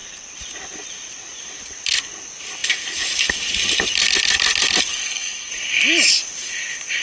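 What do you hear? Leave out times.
Steady high-pitched drone of insects in summer woodland.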